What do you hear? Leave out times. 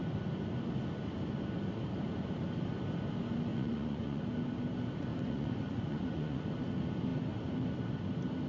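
Steady cabin roar of a Boeing 737 MAX 9 descending toward landing, its CFM LEAP-1B engines and the rushing airflow heard from a seat over the wing.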